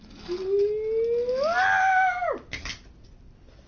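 A single long wordless vocal sound that rises slowly in pitch, holds, then drops away, followed by a brief clatter.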